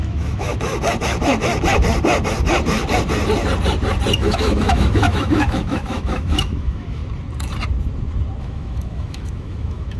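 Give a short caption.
Hand saw cutting slots down into the top of a Siamese rosewood axe handle, in quick, even back-and-forth strokes.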